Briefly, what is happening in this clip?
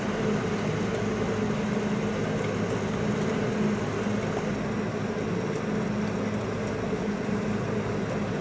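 Gusty wind and rain from a hurricane's outer bands: a steady rushing noise with a low, even hum beneath it.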